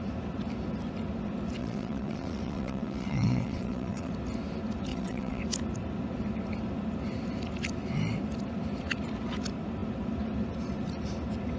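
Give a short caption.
Eating sounds played backwards: scattered small clicks and mouth smacks over a steady low hum.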